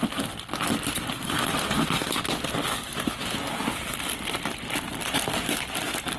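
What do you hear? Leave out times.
Bubble wrap and plastic packing crinkling and rustling as hands unwrap it and cut it open with scissors.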